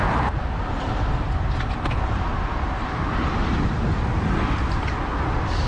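Steady rush of wind on the microphone and road noise while riding a road bike on a road with traffic.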